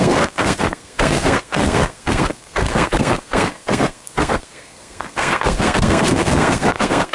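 Cotton rubbed and scrunched directly on a Zoom handheld recorder's X/Y microphone capsules, giving loud, scratchy rustling strokes about two to three a second that run together more continuously in the second half. This mimics the sound of ear cleaning close to the ear.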